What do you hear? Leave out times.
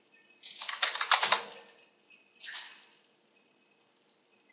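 Computer mouse and keyboard clicking in irregular clusters of quick taps, with short pauses between bursts.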